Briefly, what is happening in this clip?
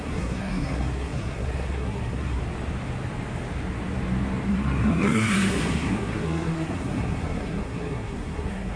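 City street traffic: a steady rumble of car engines.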